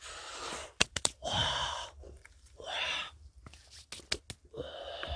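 A man's breathy exhalations, four short puffs spaced about a second apart, as he strains reaching up to pull a fruit off a tree branch. A few sharp snaps from the branch and leaves come between them.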